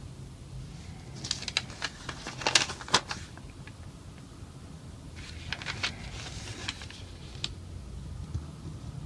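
Sheet of origami paper rustling and crinkling as it is handled, opened out and folded, in two spells of quick crackles, one about one and a half seconds in and one about five and a half seconds in.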